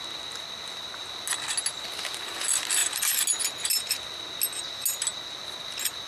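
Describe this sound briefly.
Scattered light clinks and glassy tinkling of flint blades and flakes being handled.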